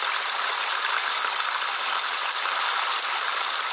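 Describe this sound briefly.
Water in a multi-level faux-rock outdoor waterfall fountain, pouring in thin streams from its spouts and splashing into the basins below: a steady trickling and splashing.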